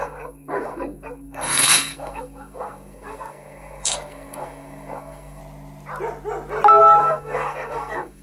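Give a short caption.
Dogs barking repeatedly in short, irregular calls over a steady low hum.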